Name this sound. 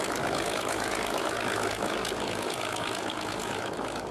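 aircraft engine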